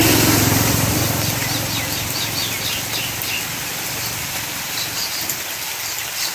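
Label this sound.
engine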